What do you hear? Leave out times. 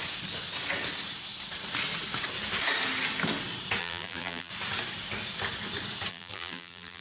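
Pneumatic automatic bag-filling machine running: a steady, loud air hiss with frequent clicks and clacks of its actuators as the rotary table works.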